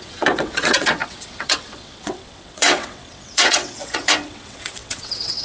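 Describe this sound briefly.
A rag scrubbing and wiping a metal planer part to clean off hardened pine sap.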